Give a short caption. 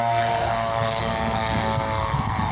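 The single-cylinder two-stroke gasoline engine of a giant-scale RC plane, a Zenoah G38 turning a 20x8 propeller, running at high power in flight.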